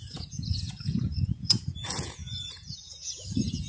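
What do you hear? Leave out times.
Small birds chirping over a low rumble of wind on the microphone.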